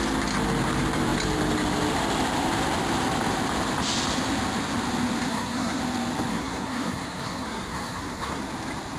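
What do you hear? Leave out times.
A miniature railway locomotive's diesel engine running.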